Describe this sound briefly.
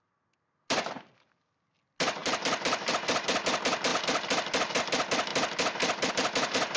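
Semi-automatic AK-47 rifle firing: a single shot.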